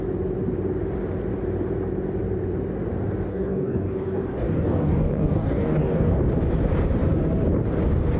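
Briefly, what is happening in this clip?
Wind buffeting the microphone over water rushing past a moving boat.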